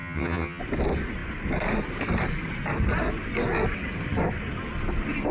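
Footsteps of a person walking at an even pace on a hard museum floor, about three steps every two seconds, over a low rumble.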